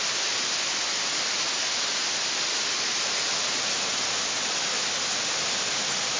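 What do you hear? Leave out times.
Steady rush of a tall waterfall, about 70 metres high, falling into the forest below.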